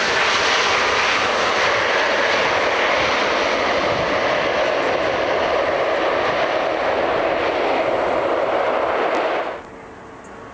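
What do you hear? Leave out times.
Airliner's engines at high power.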